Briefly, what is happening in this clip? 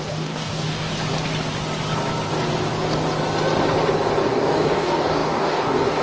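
A passing train.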